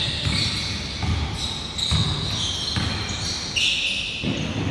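A basketball bouncing on a hardwood gym floor in an irregular run of thumps, with high squeaks from sneakers on the court.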